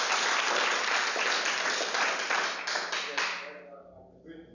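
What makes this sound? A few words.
applause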